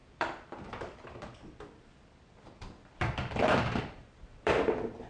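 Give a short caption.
Knocks, rattles and thumps of a baby stroller being pushed and bumped about on a hardwood floor.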